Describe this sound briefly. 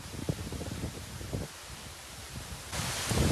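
Rushing roar of a tall waterfall in heavy flow, an even noise with no pitch.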